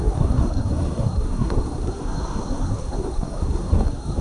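Wind buffeting the microphone of a camera moving along the beach, an uneven low rumble that swells and dips.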